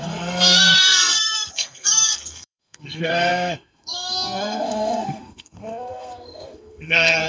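A flock of sheep bleating: about six wavering calls from several animals, one after another, the loudest about half a second in.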